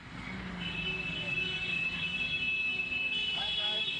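Indistinct voices in the background over a steady high-pitched whine.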